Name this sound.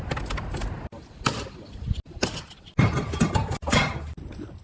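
vent installation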